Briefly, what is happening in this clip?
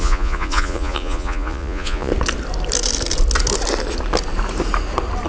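Close-miked biting and chewing of corn-cob-shaped jelly sweets: a dense run of small wet clicks and crackles, with a few louder bites.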